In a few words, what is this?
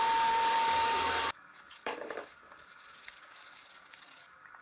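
belt grinder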